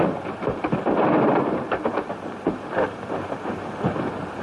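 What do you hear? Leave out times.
Fistfight scuffle on an early-1930s film soundtrack: irregular thuds, bumps and shuffling.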